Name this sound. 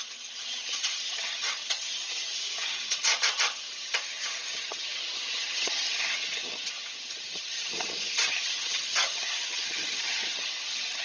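knocks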